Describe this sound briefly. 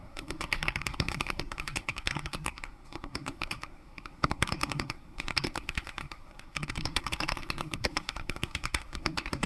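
Steady fast typing on a KBD67 Lite custom mechanical keyboard with Durock linear switches, cherry-profile keycaps and lubed stabilizers, damped by silicone between plate and PCB and foam in the case. It gives a deep, thocky stream of keystrokes with a few brief pauses.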